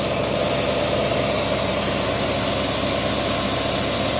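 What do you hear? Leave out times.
Gorenje SensoCare WA974 front-loading washing machine on its 1400 rpm spin, the drum turning at a steady high speed: a constant whine over a rush of air and water.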